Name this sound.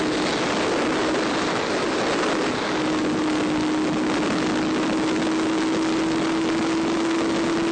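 motorcycle engine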